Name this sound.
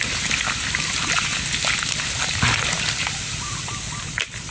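pouring liquid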